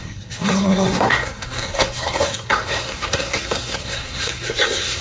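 Scattered light clicks, taps and rustles of paper money, sheets and small objects being handled on a desk, with a brief spoken "uh" about half a second in.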